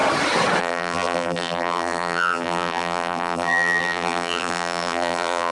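Steady traffic noise of cars queued and creeping through toll-gate lanes, with a short high beep about four seconds in.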